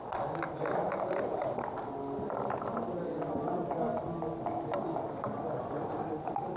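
Backgammon dice and checkers clicking and clattering on the board: one loud click about half a second in, then scattered lighter clicks, with a murmur of voices around the tables.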